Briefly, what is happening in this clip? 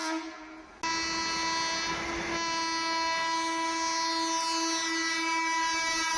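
Indian Railways locomotive horn: two short blasts.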